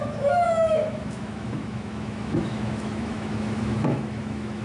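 A rooster crowing, its two-part call ending about a second in, over a steady low hum. A short knock about four seconds in, as a hand meets the plastic cabinet top.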